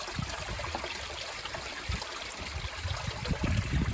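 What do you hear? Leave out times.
Small mountain stream trickling and running over rocks, a steady rushing hiss, with irregular low thumps on the microphone throughout.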